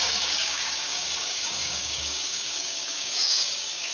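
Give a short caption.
Water running and rushing in a sewer line, a steady watery hiss.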